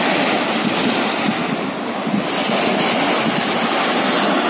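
Small sea waves breaking and washing up a sandy beach, with wind buffeting the microphone; one wave surges louder near the end.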